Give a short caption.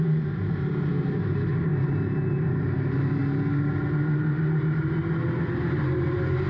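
Race car engine running hard at racing speed, heard from inside the cockpit, its pitch rising and falling again and again as the car laps the oval.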